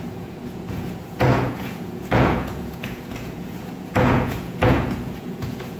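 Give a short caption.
Bread dough kneaded by hand on a tabletop: four dull thumps in two pairs as the dough is pressed and pushed down against the table.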